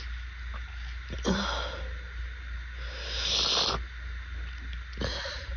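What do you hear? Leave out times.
A woman in a pollen-allergy fit sniffling and sneezing through a snotty nose.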